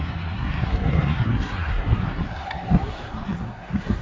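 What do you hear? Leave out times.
Wind buffeting the camera's microphone in uneven gusts, with footsteps on dry mowed grass.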